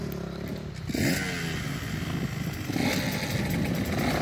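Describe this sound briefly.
Small dirt bike engines running and revving, the nearest bike idling close by with its pitch swelling up and down a few times.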